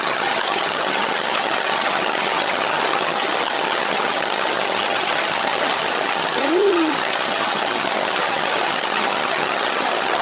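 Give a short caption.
A steady, even rushing noise, like rain or running water.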